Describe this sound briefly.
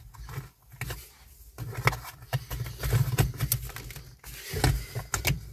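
Hard plastic trim parts around the car's rear-view mirror being handled: irregular clicks, knocks and rattles, with rumbling handling noise on a hand-held phone's microphone.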